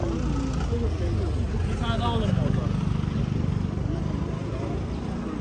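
Busy city street: passers-by talking as they walk by, one voice standing out about one and a half seconds in, over the steady low rumble of car engines and traffic.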